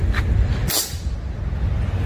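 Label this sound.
air rifle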